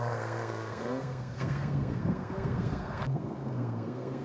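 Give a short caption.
Mazda 323 GTX rally car's turbocharged four-cylinder engine, driven hard on a loose, snowy stage. The engine note repeatedly climbs and drops as the driver accelerates, shifts and lifts, with the pitch falling sharply as it passes.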